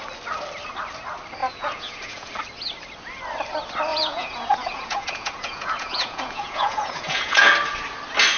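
A small flock of young chickens clucking and chirping softly as they scratch about. One loud, sudden sound cuts in near the end.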